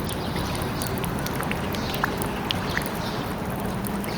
대한민국 서울특별시 서초구 양재동 126-1 :Yangjaecheon, Summer, Underpass Sewage - Yangjaecheon, Summer, Underpass Sewage
A recording at Yangjaecheon stream underpass.
birds chirping, rain gutter sound
여름 비온뒤 양재천 굴다리, 새소리, 빗물받이